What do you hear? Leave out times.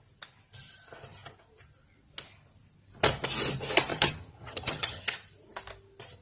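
Paper and craft materials being handled.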